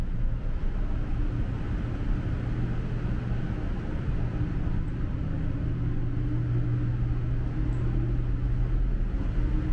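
Car ferry's engines and machinery giving a steady low rumble and hum below decks. It cuts off suddenly near the end.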